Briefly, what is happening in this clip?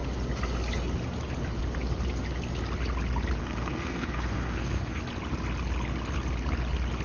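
Water running steadily from a tap into a washbasin.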